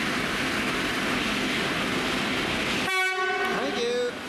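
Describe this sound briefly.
Colas Rail track tamping machine approaching and passing, its diesel engine running steadily.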